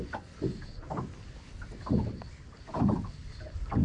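Small wind-driven waves slapping and lapping against the hull of a drifting fishing boat, in irregular splashy hits every half-second to second over a low steady rumble. The loudest slaps come about two, three and four seconds in.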